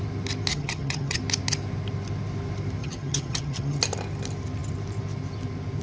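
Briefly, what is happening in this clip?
Scraping and clicking of a small hand tool against lead battery terminal parts, in quick runs of ticks at a few points, over a steady low machine hum.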